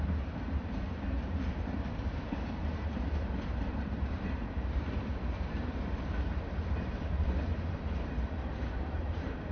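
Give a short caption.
CSX freight train of tank cars and covered hoppers rolling past: a steady rumble of steel wheels on rail.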